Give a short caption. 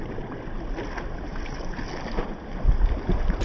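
Wind rumbling on the microphone over a noisy outdoor background from a kayak on the water, with a few light knocks and clicks.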